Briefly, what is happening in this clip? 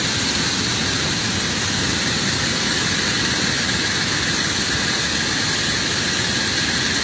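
Steady roar of the Bản Giốc waterfall close by, mixed with the steady drone of the boat's motor and a thin high whine.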